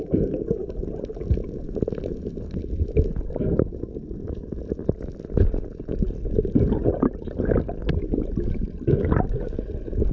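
Water gurgling and bubbling, dull-sounding, with many scattered clicks and knocks.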